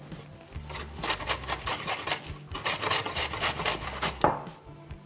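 Carrot being grated on a stainless steel box grater: quick repeated rasping strokes that stop about a second before the end.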